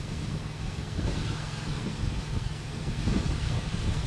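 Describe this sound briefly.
A small engine running steadily with a low drone and no change in speed, with uneven bumps and rumbles over it.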